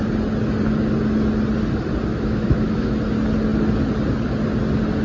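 Steady ventilation drone with a constant low hum under it, the air-handling background of a large building.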